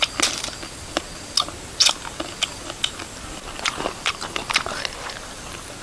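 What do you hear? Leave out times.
Close crunching and chewing as a person bites into and eats crisp cooked insects: many sharp, irregular crunches with short bursts of chewing between them.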